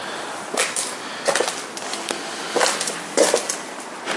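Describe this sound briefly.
Irregular clicks and knocks from a leather motorcycle saddlebag being handled: its latch worked and its lid opened.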